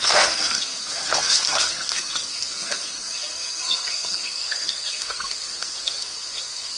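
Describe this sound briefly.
Water splashing and sloshing as a bamboo plunge basket is worked into a shallow, muddy pond.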